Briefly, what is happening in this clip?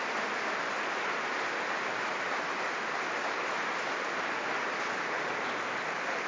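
Audience applauding.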